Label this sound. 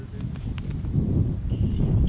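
wind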